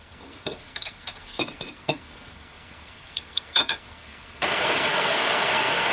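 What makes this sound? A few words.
gas torch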